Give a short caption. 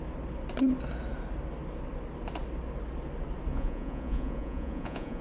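Computer mouse clicking: about five separate clicks at irregular spacing.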